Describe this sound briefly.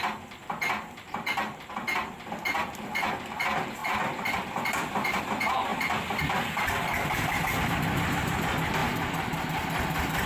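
Diesel engine of a homemade mobile rice-huller being hand-cranked.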